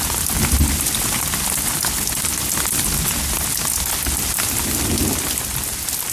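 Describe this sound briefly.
Rain falling, with many small crackling ticks over a low rumble.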